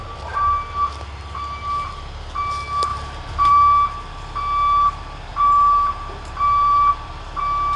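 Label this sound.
backup alarm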